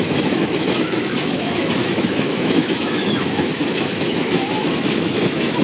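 Hayes Fabrications Skid fairground ride in motion: the cars' wheels give a steady, dense rumble and clatter as they are swung round the ride's floor.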